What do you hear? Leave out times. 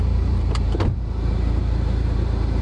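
Mitsubishi Lancer Evolution X's turbocharged four-cylinder engine idling steadily, heard from inside the cabin.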